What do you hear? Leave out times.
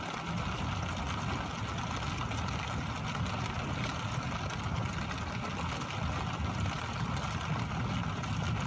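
Steady rain falling, an even hiss without change.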